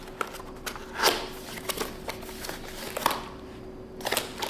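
Packaging rustling, with irregular small clicks and knocks, as a long-handled grout brush is unpacked and handled.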